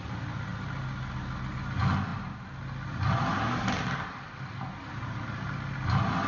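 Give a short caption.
Mercedes-AMG GT S's 4.0-litre twin-turbo V8 revved hard from standstill in several long bursts with sharp cracks from the exhaust.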